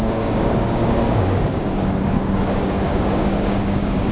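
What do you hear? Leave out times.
Motorcycle engine running at road speed under steady wind rush, as heard from a camera on the bike.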